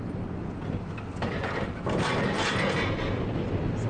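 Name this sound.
forklift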